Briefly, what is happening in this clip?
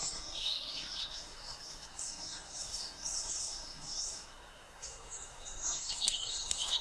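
Small birds chirping and twittering continuously in the background.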